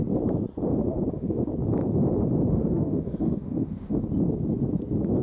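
Wind buffeting the microphone, a rumbling noise that rises and falls.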